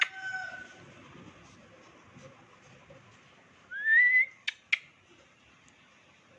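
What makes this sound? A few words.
parrot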